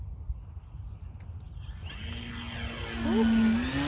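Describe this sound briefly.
An RC plane's 2216 brushless motor on 4S, spinning a 10x7 propeller, whines in flight as it comes closer and gets louder.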